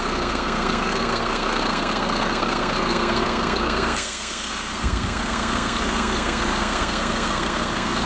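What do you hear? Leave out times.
Parked fire engine's diesel engine idling with a steady hum.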